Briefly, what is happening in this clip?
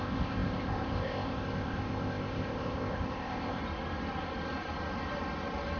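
Distant city traffic: a steady low rumble with a faint continuous hum over it.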